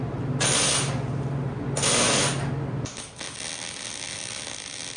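A handheld power tool running with a steady hum, twice surging into a loud hiss on the steel. From about two and a half seconds in, a MIG welder crackles steadily as it lays a weld bead.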